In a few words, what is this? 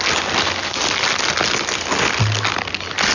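plastic bag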